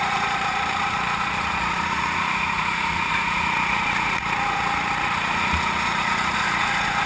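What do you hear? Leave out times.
Go-kart engine running steadily, recorded on board the kart, its pitch rising and falling gently as the kart goes through corners. A few short low thumps.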